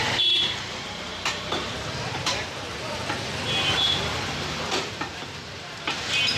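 Heavy meat cleaver chopping beef on a wooden log chopping block, with sharp chops at irregular intervals, about seven in all. Brief high ringing notes come near half a second in (the loudest moment) and again around the middle and near the end. A steady low rumble sits underneath.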